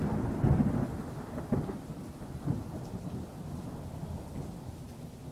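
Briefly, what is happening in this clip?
Thunder.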